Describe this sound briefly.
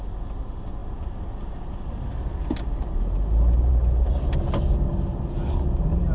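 Car driving noise heard from inside the cabin.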